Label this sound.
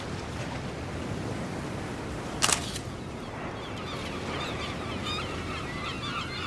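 gull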